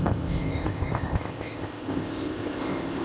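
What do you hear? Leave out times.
Small boat's outboard motor running at speed, a steady engine hum under heavy wind buffeting the microphone.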